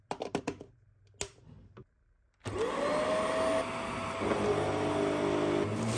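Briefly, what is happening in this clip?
A few handling clicks.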